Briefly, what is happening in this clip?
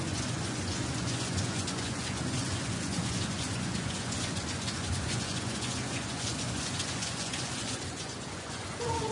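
Torrential storm rain, a dense steady rush of water noise.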